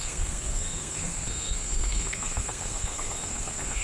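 Outdoor insect chorus: a steady, unbroken high-pitched drone of insects, with short scattered bird chirps over it and a low rumble underneath.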